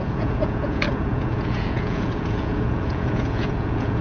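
Steady low hum of a Volvo car heard from inside the cabin, with a faint click about a second in.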